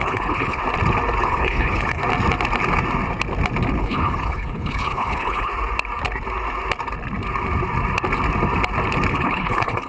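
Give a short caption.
Mountain bike riding over a loose, rocky trail, heard from a camera mounted on its handlebar: continuous rattling and knocking of the bike and tyres over stones, with rushing air noise.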